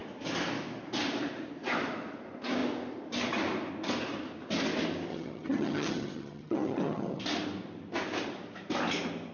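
Footsteps crunching on wet gravel in a narrow rock tunnel, a steady walking pace of about one and a half steps a second.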